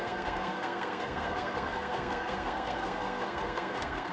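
Portable mini sewing machine running on its high-speed setting, its needle stitching a zigzag seam through fabric with a steady, fast, even stitching rhythm.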